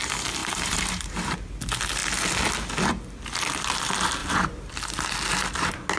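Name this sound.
slime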